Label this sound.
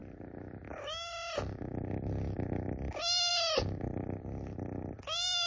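kitten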